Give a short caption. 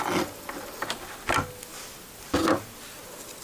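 Several sharp clicks and knocks as solar panel cables and their plug connectors are handled and pushed into the PV input ports of an EcoFlow power hub.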